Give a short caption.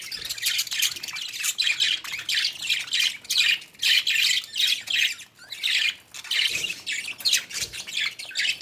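A flock of budgerigars chattering and squawking without pause.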